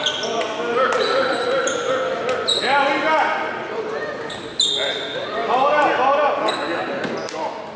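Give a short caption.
Indoor basketball gym ambience in a large echoing hall during a free-throw stoppage: indistinct voices from players and spectators, a basketball bouncing on the hardwood floor, and short high sneaker squeaks.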